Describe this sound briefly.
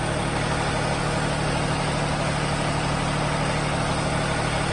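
Wood-Mizer LT40 Wide band sawmill running, making a cut through a pine log with its engine steady under load.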